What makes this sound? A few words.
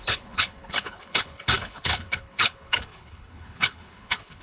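shovel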